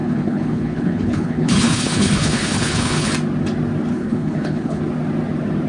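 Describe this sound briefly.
DeWalt brushless cordless drill/driver motor running at a steady pitch as it backs out the mounting screws of a wall light switch.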